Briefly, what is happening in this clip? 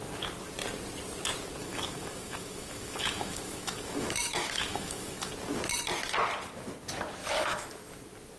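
Two people eating, with chewing and crunching sounds as they bite into rice wrapped in steamed pumpkin leaves. Spoons and chopsticks click against the bowls.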